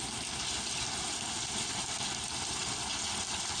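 Steady rain falling: an even hiss.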